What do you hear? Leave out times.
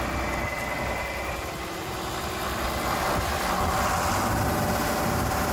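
The six-cylinder diesel engine of a John Deere 4020 tractor running at idle.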